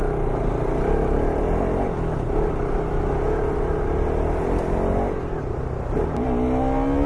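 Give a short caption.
Bajaj Pulsar RS200's single-cylinder engine accelerating.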